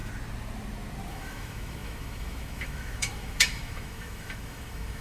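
Low steady hum with three or four sharp metal clicks a little past halfway, the third the loudest, as hand tools are worked on the car's underside during gearbox removal.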